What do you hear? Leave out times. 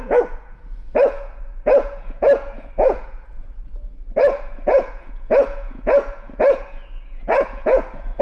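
Grey Norwegian elkhound barking at wild boar.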